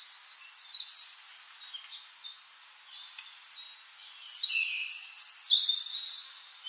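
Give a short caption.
Birdsong.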